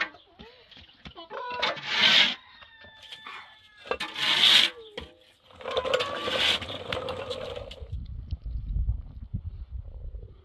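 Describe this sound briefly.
A plastic toy skateboard's wheels rolling and its load of bricks and wooden blocks scraping over dirt and concrete, in several short rasping bursts.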